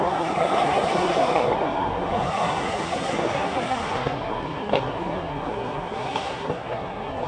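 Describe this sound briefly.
Ice hockey rink sound: skates on ice and distant shouts.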